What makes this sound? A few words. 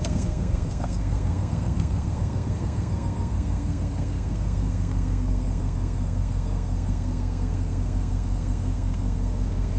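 truck engine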